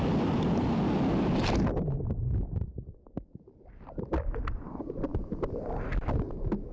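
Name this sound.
ocean surf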